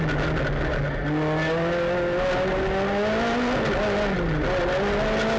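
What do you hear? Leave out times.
Rally car engine heard from inside the cabin, driven hard.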